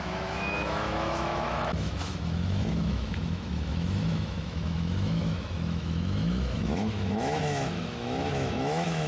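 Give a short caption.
Rally car engines at a start line, revving and idling.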